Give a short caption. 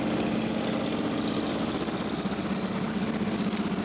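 Steady wind and road noise from riding a bicycle.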